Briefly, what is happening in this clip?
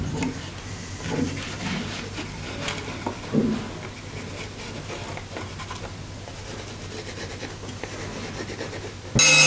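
Benchtop bandsaw cutting a thin wooden board.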